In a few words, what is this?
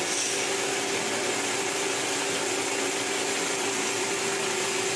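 grinder mill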